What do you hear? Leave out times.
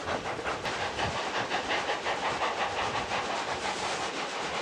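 Ex-South Australian Railways broad-gauge steam locomotives working a train, their exhaust beating in a quick, steady rhythm with hiss, over the rumble and clatter of carriage wheels on the rails.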